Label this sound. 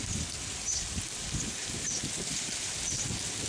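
thrush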